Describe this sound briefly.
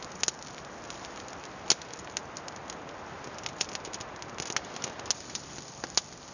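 Open wood campfire crackling, with sharp irregular pops over a steady low rush of the flames.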